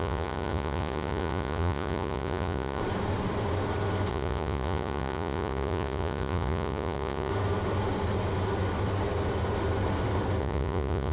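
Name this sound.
jet engine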